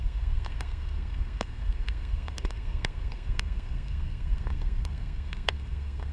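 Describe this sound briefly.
Steady rain, with scattered raindrops ticking sharply and irregularly close by over a steady low rumble.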